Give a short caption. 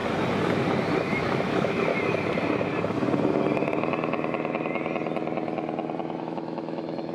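A 1:14 scale RC semi truck's engine-sound module plays a diesel engine note that rises and falls in pitch as the truck drives, over the chatter of a crowded hall.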